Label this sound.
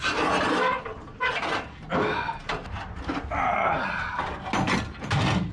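scraping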